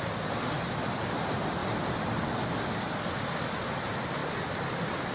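Water gushing out of the outlet at the foot of Cow Green Dam in a white-water jet into the River Tees: a steady, powerful rush of churning water.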